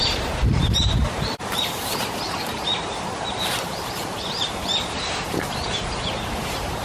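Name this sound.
bird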